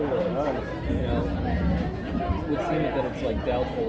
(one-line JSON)
{"title": "neoscenes: folk band at the Artisan", "latitude": "38.95", "longitude": "-92.33", "altitude": "230", "timezone": "GMT+1"}